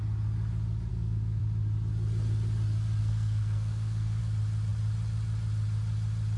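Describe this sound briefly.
A 6.0-litre LQ4 V8 idling steadily, freshly started on a newly installed high-flow fuel pump.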